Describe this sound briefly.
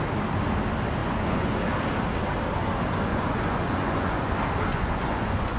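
Steady outdoor street ambience: a constant hiss with low rumble.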